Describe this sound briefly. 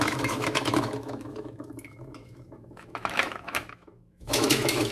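Green mussels being swished and rubbed by hand in a basin of water.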